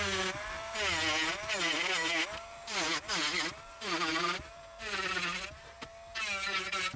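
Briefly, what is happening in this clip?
A small electric power tool's motor whining in several short runs, its pitch dropping and recovering again and again as it is loaded.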